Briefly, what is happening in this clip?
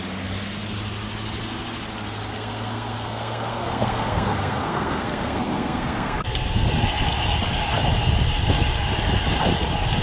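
Wind buffeting an action camera's microphone on a moving road bicycle, with tyre and road noise.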